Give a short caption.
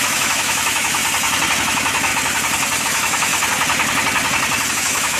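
Homemade band sawmill sawing through a teak log: the band blade cutting steadily while the engine driving the mill runs at an even speed throughout.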